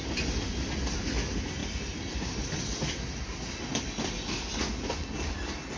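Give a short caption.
Freight train's boxcars rolling past on steel wheels: a steady, deep rumble with scattered clicks of wheels over the rail joints.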